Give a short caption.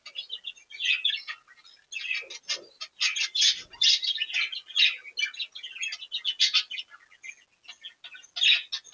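Budgerigars chattering and warbling.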